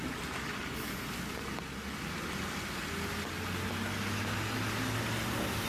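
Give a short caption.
Heavy diesel trucks and a bus crawling over a wet, potholed road.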